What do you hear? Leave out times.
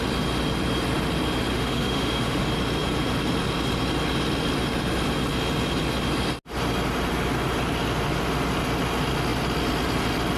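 Steady rumble of idling vehicle engines with a thin, faint high whine.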